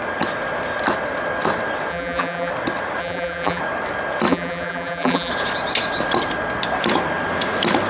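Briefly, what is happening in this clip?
Wooden propeller of a 1946 Super Cyclone .604 (10cc) spark-ignition model engine being flicked over by a gloved hand to start it. There are about a dozen sharp snaps at irregular intervals as the prop is flipped through compression, and the engine does not yet keep running.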